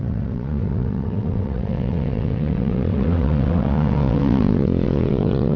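Several motorcycles and scooters riding past close by, their engines getting louder as they come up. About four and a half seconds in, one motorcycle accelerates, its engine note rising in pitch.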